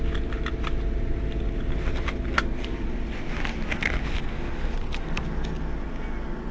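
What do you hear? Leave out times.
Iveco Crossway LE bus engine idling with a steady low rumble while the bus stands at a stop, with scattered sharp clicks over it.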